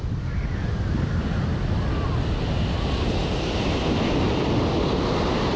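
Ocean surf breaking and washing up a sandy beach, with wind rumbling on the microphone. The hiss of the wash swells about halfway through as a wave breaks and runs up the sand.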